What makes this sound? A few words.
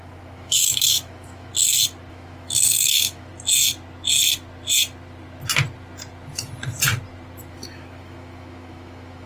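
plastic scraping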